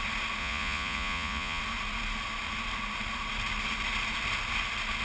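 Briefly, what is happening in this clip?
BMW Z4 Coupé on the move, heard from a camera mounted on the outside of the car.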